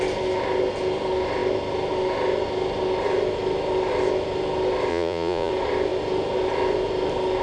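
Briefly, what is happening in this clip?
Arthroscopy equipment running.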